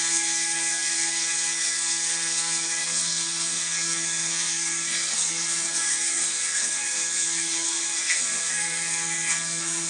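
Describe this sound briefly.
Desktop CNC wood-carving machine running: the spindle motor gives a steady whine with a high hiss as it cuts, while the stepper motors' hum swells and dips as the carving head moves.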